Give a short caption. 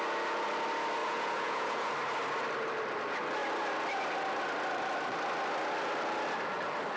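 Honda Pro-kart's single-cylinder four-stroke engine heard on board, running steadily with its pitch dipping and rising through the corners.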